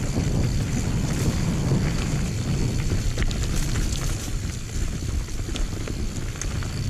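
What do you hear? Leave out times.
Wind buffeting the microphone of a handlebar-mounted camera on a mountain bike descending a dirt singletrack. Tyres run over dirt and dry leaves, and short clicks and rattles come as the bike goes over bumps.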